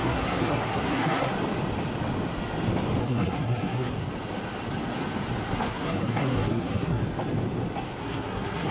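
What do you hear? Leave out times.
Bangladesh Railway diesel locomotive running past close by.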